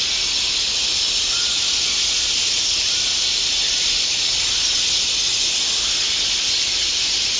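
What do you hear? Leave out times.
A steady, even hiss with no change in loudness.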